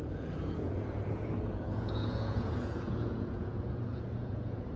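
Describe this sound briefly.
City traffic.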